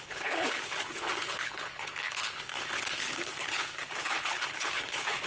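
Long latex modelling balloon squeaking and crackling as it is rubbed and twisted by hand into bubbles.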